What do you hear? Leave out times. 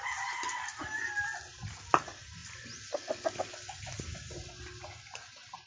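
Bantam roosters crowing.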